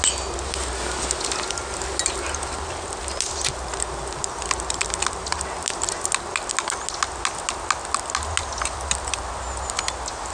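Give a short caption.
Metal spoon clinking against a steel cook pot hung over a campfire while stirring.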